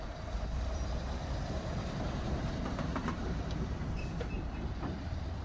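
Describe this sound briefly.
Heavy truck engine running steadily.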